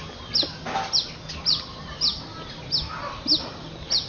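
A bird chirping over and over: a short, falling, high-pitched chirp repeated evenly about twice a second.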